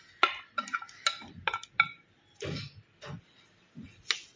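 Wooden chopsticks clinking and scraping against a plate and bowl as shredded green papaya is pushed from the plate into the bowl: about five light clinks, some with a short ring, in the first two seconds, then softer rustling of the papaya strands and one more tap near the end.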